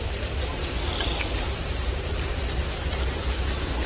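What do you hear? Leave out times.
Forest ambience: insects keep up a steady, high-pitched drone, with scattered short bird chirps and a constant low rumble underneath.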